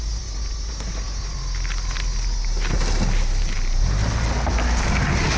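A 1999 Subaru Forester approaching on a gravel track and passing close by. Its flat-four engine and its tyres on the gravel grow steadily louder, with a few scattered clicks.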